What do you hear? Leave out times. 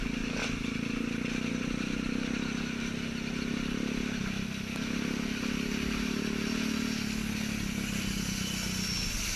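Dirt bike engine running steadily along the rails beside a freight train.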